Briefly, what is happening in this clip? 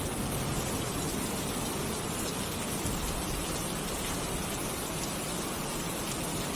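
Heavy rain falling on a tin roof, a steady, even hiss of dense raindrops without let-up.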